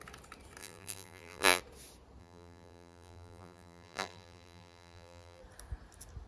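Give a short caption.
Small metal clicks, taps and scrapes of a pick and screwdrivers working on the body of a 1990s Shimano M525 SPD pedal.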